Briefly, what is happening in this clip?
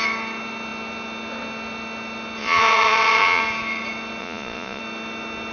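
A Beta key-cutting machine cutting an FO21 Tibbe key: its spindle motor hums steadily.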